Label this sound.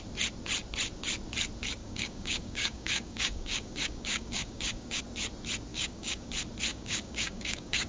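nail file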